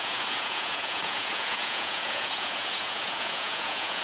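Steady rushing of river water tumbling over a waterfall, with one small knock about a second in.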